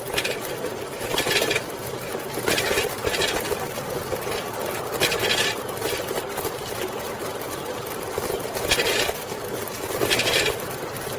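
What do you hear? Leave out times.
Coker Monster Cruiser bicycle with 36-inch tyres rolling along a paved street, heard through a camera mounted on the bike: a steady mechanical whir and rattle. Several short, louder rushes of noise break in, most of them in the first two thirds.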